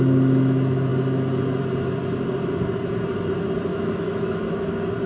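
Final chord on an acoustic guitar ringing out and fading away over about three seconds, leaving a steady low hum of room noise.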